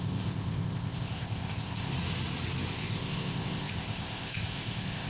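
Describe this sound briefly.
Beef steak and sliced onions sizzling on a hot flat-top griddle: a steady hiss over a low hum, with a few faint clicks.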